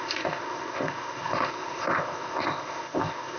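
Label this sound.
footsteps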